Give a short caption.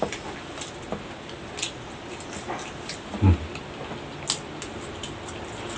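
Close-up mouth sounds of eating a burger and an ice-cream sundae: scattered wet lip smacks and chewing clicks.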